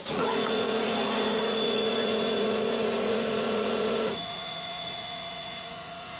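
A click as the ignition is switched on, then the car's electric fuel pump runs with a steady whine for about four seconds and stops abruptly: the ECU priming the fuel pump at key-on. A fainter steady hum continues after it stops.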